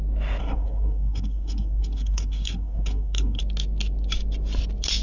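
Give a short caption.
Rotary range switch of a Behringer 921B oscillator module turned by hand, clicking through its detent positions: a run of small dry clicks.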